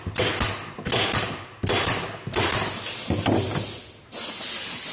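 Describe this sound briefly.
Sharp knocks and clicks from wooden beehive frames being assembled, with several long bursts of hissing between them.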